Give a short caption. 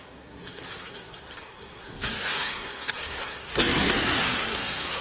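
Transparent inflatable water-walking ball on a swimming pool, its plastic skin scuffing and crumpling with water sloshing as the person inside scrambles and falls.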